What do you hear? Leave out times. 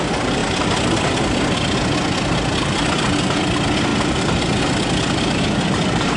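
A mainline diesel locomotive hauling coaches.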